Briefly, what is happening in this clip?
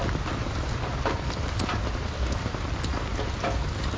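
Steady rain falling on a wet garden, with many individual drops landing as sharp ticks. A few brief high bird chirps come through the rain.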